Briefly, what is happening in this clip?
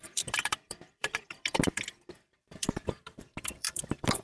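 Stick (arc) welding on thin sheet steel.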